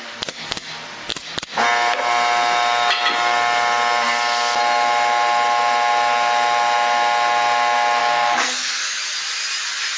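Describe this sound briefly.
A few wooden clicks and knocks.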